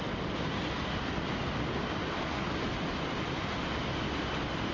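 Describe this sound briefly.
Steady rushing road and wind noise from a moving vehicle at cruising speed, with no clear breaks or separate events.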